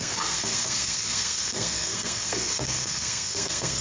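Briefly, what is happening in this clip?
Raw banana cubes and sliced onions sizzling in oil in a non-stick pan, a steady hiss, while a wooden spatula stirs in the turmeric and salt, with scattered scraping knocks of the spatula against the pan.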